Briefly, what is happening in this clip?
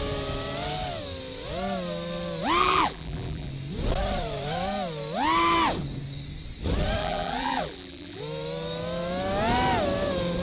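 Brushless motors and propellers of an FPV quadcopter with 2207 Butterflight motors, whining with a pitch that jumps up and down sharply as the throttle is punched and chopped.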